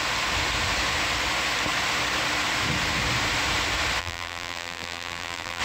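Steady, even hiss of control-room background noise, with a tiny faint tick about one and a half seconds in.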